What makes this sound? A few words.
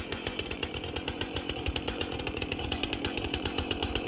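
chainsaw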